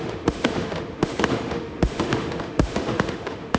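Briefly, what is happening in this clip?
Aerial fireworks going off in quick succession: a rapid string of sharp bangs over continuous crackling.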